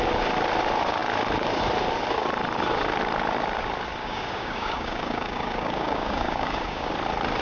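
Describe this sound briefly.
Eurocopter EC135 P2+ helicopter hovering low just after lift-off, its twin Pratt & Whitney PW206B turboshaft engines and rotors running steadily, loud and close.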